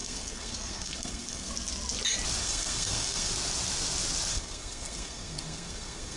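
Whole garlic cloves and dried red chillies frying in hot oil in a karahi: a steady crackling sizzle. About two seconds in there is one sharp click, after which the sizzle is louder for a couple of seconds and then drops off suddenly.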